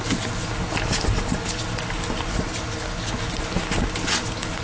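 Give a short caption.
Dough in a silicone kneading bag being pressed, folded and pushed on a wooden cutting board: irregular soft thumps and sharper knocks, with handling noise from the bag.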